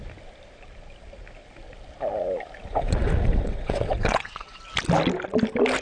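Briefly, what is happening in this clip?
Water sloshing and gurgling around a camera held at and just below the sea surface, with bubbling and sharp knocks.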